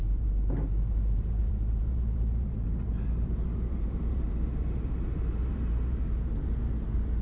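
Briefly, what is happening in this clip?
Mercedes-Benz Atego expedition truck's diesel engine running steadily while driving, a loud low rumble with a steady engine drone.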